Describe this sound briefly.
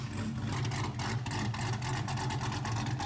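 Chevrolet Corvette C8's cammed V8 running through its exhaust, with an uneven, choppy beat.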